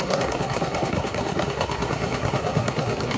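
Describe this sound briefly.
Multi-needle embroidery machine stitching onto a cap in a cap frame: a steady, fast, even rhythm of the needle striking through the fabric.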